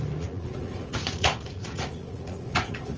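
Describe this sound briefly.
Raw cabbage and cauliflower leaves being handled: crisp rustling and crackling, with a few sharp clicks, over a steady low hum.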